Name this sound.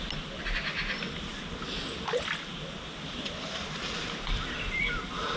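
bird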